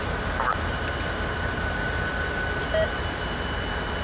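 Diesel locomotive idling in the yard, a steady low rumble, with a short beep about three seconds in.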